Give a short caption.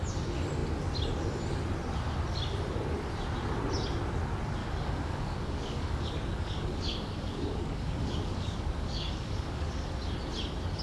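Small birds chirping, many short high calls in quick succession, over a steady low rumble of outdoor background noise.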